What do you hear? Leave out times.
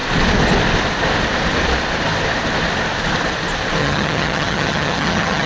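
Storm wind hissing through a tree's leaves and buffeting the microphone as a thunderstorm builds.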